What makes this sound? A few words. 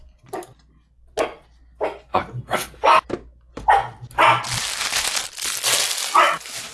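dog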